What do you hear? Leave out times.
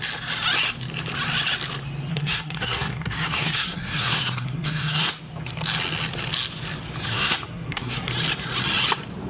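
Small electric motors and gearboxes of toy RC rock crawlers whining in stop-and-start bursts as the throttle is worked on and off, with tyres scraping over rock and a steady low hum underneath. The trucks are running on weak batteries.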